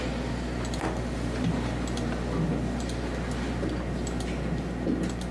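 A few sharp clicks from a computer being worked over quiet room tone: two loud clicks about a second apart near the start, then a few faint ticks. This is the calendar being pulled up on the computer.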